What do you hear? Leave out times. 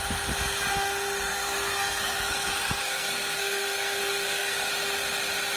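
CNC router spindle whining at a steady high pitch while its carving bit cuts a relief pattern into hardwood, with rough cutting noise underneath.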